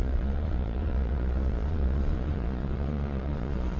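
Steady low rumble of a car's engine and tyres on the road, heard from inside the cabin while driving in city traffic.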